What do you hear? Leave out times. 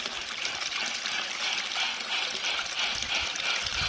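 Water trickling and splashing steadily, as from a small garden stream or waterfall.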